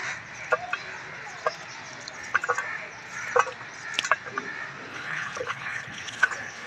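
A knife cutting a guava by hand, with chunks dropping onto a steel plate: irregular sharp clicks about once a second.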